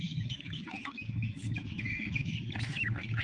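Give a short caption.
Water sloshing and dripping as a plastic toy crab is swished in a basin of water and lifted out, with birds chirping in the background.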